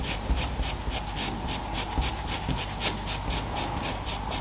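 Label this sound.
pastel pencil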